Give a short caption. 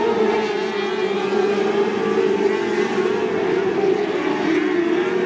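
A pack of 600cc micro sprint cars racing, their high-revving motorcycle engines overlapping in a loud, wavering drone.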